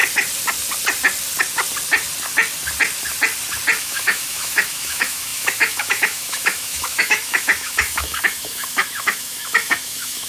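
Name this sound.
duck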